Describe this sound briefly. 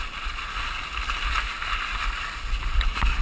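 Mountain bike riding a snowy dirt trail: a steady rush of wind on the microphone over an uneven low rumble from the tyres on the bumps.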